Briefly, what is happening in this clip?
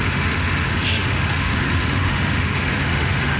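Steady low rumble of vehicle engines and traffic noise.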